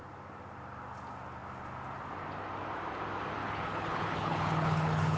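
A motor vehicle passing by, its engine hum and tyre noise growing steadily louder and peaking near the end.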